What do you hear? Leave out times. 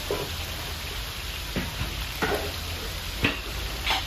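Meat tagines cooking over charcoal braziers, giving a steady sizzling hiss.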